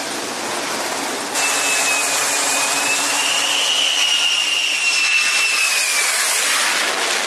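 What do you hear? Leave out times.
Steady engine noise that changes abruptly at several cuts.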